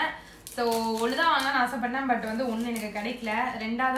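A woman speaking, with a brief pause about half a second in.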